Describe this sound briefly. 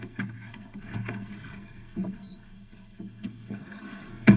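Small sailboat under sail, a 1972 Dufour Arpege, with a steady low hum and many small knocks and creaks from the rigging as the mainsail boom swings across in a gybe.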